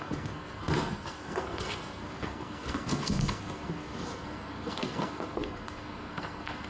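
Cardboard shipping box being opened by hand: the flaps scrape and knock, with a sharp knock about half a second in. Then crinkling of plastic wrap and a paper flyer being slid out of the box.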